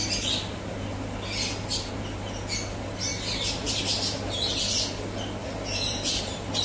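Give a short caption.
Small birds chirping and twittering in repeated short spells, over a steady low hum.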